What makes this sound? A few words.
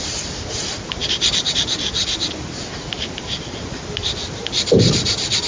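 pencil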